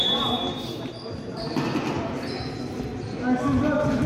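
A referee's whistle blows once, a single steady high note about a second long, the usual signal for the serve in volleyball. Voices follow near the end.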